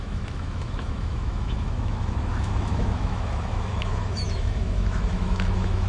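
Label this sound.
gull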